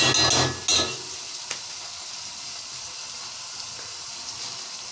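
Sliced onions frying in an aluminium pot: a metal ladle scrapes and clatters against the pot for about the first second, then a steady sizzle.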